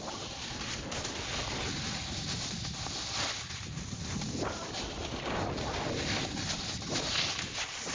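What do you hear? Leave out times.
Wind buffeting an action camera's microphone during a fast run down a snowy piste, over the hiss and scrape of the run across the snow, which swells and fades with the turns.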